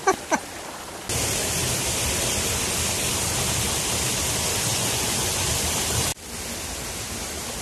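Rushing water of a waterfall and stream, a loud steady rush that starts and stops abruptly at cuts, then a softer rush of flowing water near the end.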